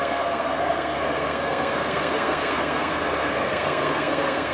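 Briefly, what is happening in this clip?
Soviet-built 81-71 metro train running, heard from inside the passenger car.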